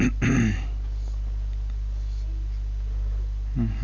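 Steady low electrical hum on the microphone line. A short burst of a man's voice comes a fraction of a second in, and near the end he hums a rising, then held 'hmm'.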